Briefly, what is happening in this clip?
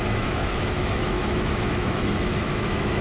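Motorboat running at speed, a steady engine drone over rushing wind and water noise.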